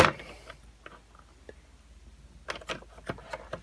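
Hard plastic parts of a Hasbro Galactic Heroes Ghost toy ship clicking and knocking as a detachable gun arm is handled and pressed into a slot: a couple of sharp clicks at the start, a quiet stretch, then a quick run of clicks about three seconds in.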